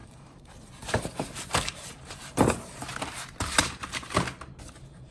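A stiff paper shopping bag rustling and crinkling as boxes are handled inside it and lifted out, with a cluster of sharp crackles from about one to four and a half seconds in.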